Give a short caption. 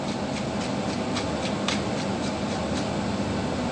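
Steady mechanical hum of a ship's galley ventilation.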